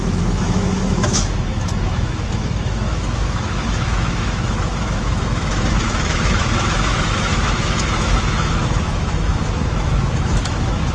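Heavy diesel engine running steadily at an even speed, with a couple of faint clicks.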